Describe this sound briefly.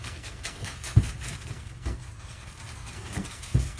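Gritty barn lime being tossed from a cup onto a shed floor, with scattered thumps and knocks from boots and handling.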